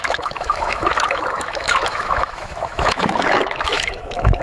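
River water splashing and gurgling around a camera held at the surface and dipped under it, in a dense run of small sloshes and bubbling. A dull low thump comes near the end.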